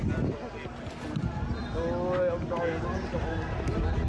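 A football struck once with a sharp thud about one and a half seconds in, and a fainter knock near the end, as players kick a ball about in a warm-up.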